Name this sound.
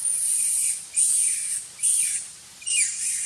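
insect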